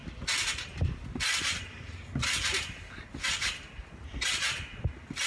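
Trampoline springs and mat creaking and thudding in a steady rhythm as a child bounces, about one bounce a second.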